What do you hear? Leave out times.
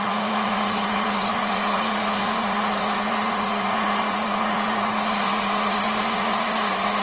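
Electric heat gun running steadily, a hissing rush of air with a constant low hum, used to soften izolon foam petals for shaping.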